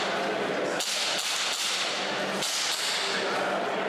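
Airsoft pistol firing a run of sharp, snapping shots as the shooter engages the targets.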